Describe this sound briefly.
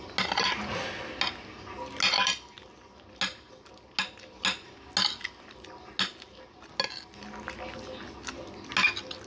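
Metal spoon and fork clinking and scraping against a plate as food is scooped up.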